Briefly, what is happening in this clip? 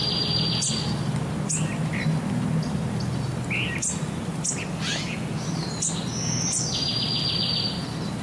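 Birds chirping.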